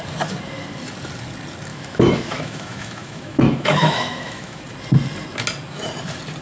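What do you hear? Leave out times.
Scattered clicks, taps and scratchy scrapes as a metal pick and brush work carded fleece off the wire teeth of a wooden drum carder.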